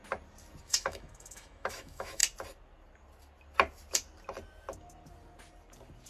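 Kitchen knife slicing rose apples on a wooden cutting board. Each cut ends in a sharp knock on the board, at an uneven pace of one or two a second.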